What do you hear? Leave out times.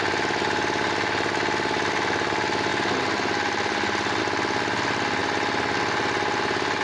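Single-cylinder horizontal diesel engine of a compost shredder running steadily at a constant speed, with a rapid, even knocking beat, driving the shredder drum by belt.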